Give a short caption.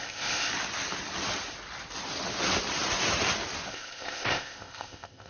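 Rustling and handling of a boxed product's packaging.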